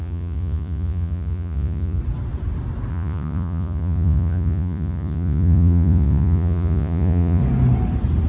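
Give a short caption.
Road traffic: cars and pickup trucks driving over a railroad crossing, their engines and tyres rising and fading as each one passes.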